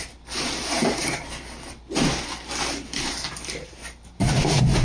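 Hands rummaging through loose packing peanuts in a cardboard box: an uneven rustling and crunching in spurts with brief pauses, and a louder thump near the end.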